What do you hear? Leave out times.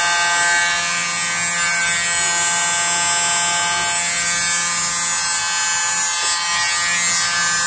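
Small handheld electric mini blower running steadily: a small motor's high whine, blowing air over wet acrylic paint.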